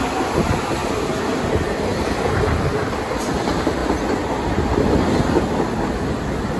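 Chicago 'L' Budd 2600-series rapid-transit cars moving along the track: a steady rumble of steel wheels on rail.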